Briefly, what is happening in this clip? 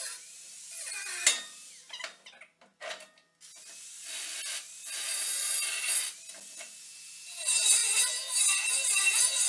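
Angle grinder with a cut-off disc cutting through steel section in a series of bursts with short pauses, the disc's whine bending in pitch as it bites into the metal.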